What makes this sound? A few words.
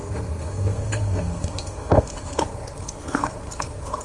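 chalk eating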